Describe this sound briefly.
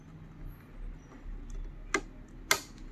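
Small sharp plastic clicks from handling the flat ribbon cable and its connector on an LED TV's mainboard as the panel cable is worked loose.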